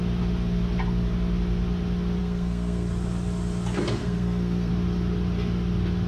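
A pry bar makes a few sharp metal knocks as it works the oil pump housing off a Honda V6 block. The loudest knock comes about four seconds in. A steady hum runs underneath.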